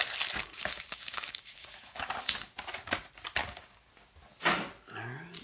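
Foil wrappers of trading card packs crinkling as hands pull them from a hobby box and handle them: a dense run of irregular crackles for about four seconds, then quieter.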